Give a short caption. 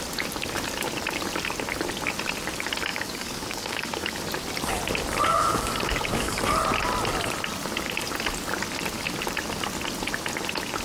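Wood fire crackling in a small folding box stove, with irregular snaps and pops over a steady sizzle from the pot of food cooking on top.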